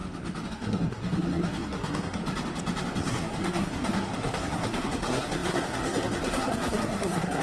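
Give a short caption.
Steam locomotive hauling a passenger train under steam, its chuffing exhaust and running gear growing steadily louder as it approaches and draws alongside.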